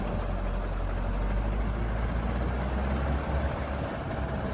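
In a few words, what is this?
dump truck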